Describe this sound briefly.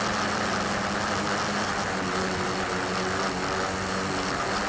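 Electric motors and propellers of a multirotor drone, picked up by its on-board camera: a loud, steady whine and buzz as it climbs.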